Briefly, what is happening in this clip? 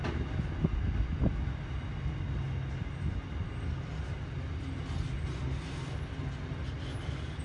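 Container freight train rolling past: a steady low rumble of its wagons and wheels on the track, with scattered short knocks.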